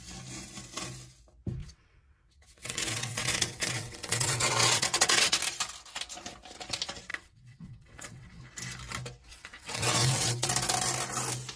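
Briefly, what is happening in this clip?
Paper shelf liner being peeled and torn off a rough particle-board shelf by hand, in a run of rips with short pauses.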